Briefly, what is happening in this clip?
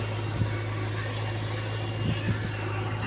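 Diesel engine of a JCB 3DX backhoe loader running with a steady hum while the backhoe loads soil into a tractor trolley.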